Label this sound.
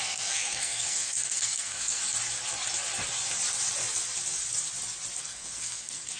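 frying food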